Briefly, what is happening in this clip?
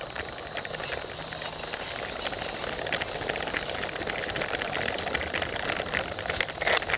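Lego freight train running on plastic track heard from on board: a steady electric motor whir with many small clicks and rattles from the wheels and track, growing slightly louder over the stretch.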